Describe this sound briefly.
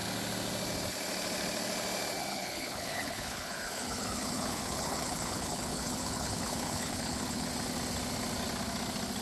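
Detroit Diesel DD15 inline-six diesel engine idling steadily.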